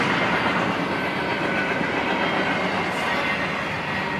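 Double-stack intermodal container well cars rolling past: a steady loud rumble and rattle of steel wheels on the rails, with faint thin squealing tones above it.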